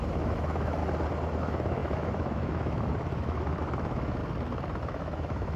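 Sikorsky UH-60 Black Hawk helicopter lifting off and climbing, its rotors and turbine engines loud and steady with a deep low end.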